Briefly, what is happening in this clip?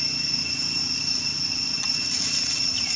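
Insects droning outdoors in a steady, unbroken high-pitched tone.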